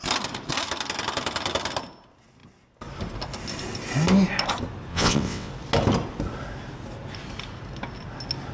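Hand ratchet clicking rapidly for about three seconds as the bolt drawing a fluid-damper harmonic balancer onto the crankshaft is turned. After a short break, a few scattered metallic knocks.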